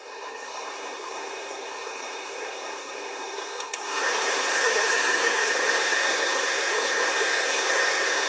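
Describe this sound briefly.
Revlon hand-held hair dryer blowing into a plastic water bottle held over its nozzle. It starts at a low speed, rushing with a faint whine.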